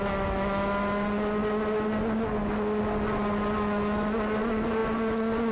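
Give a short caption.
Onboard sound of a Rotax Junior Max kart's 125cc single-cylinder two-stroke engine at racing speed. Its buzzing note climbs along the straights and falls away into the corners.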